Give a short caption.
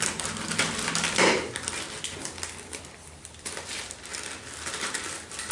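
A plastic zip-top bag of strawberries and liquid being kneaded by hand, crinkling and squishing with many small crackles and clicks.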